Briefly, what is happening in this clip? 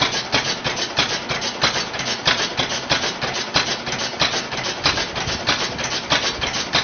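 Petter Handyman 2¼ hp paraffin oil engine, believed built in 1910, running steadily: its single horizontal cylinder firing with an even, rapid mechanical clatter.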